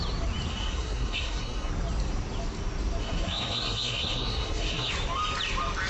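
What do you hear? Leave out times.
Birds calling, with short arching notes scattered throughout and two quick runs of repeated notes, over a steady low rumble.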